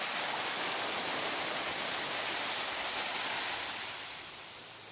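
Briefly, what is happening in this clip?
Small ocean surf breaking close by and washing up the sand, a steady rush that swells with each wave and eases off in between.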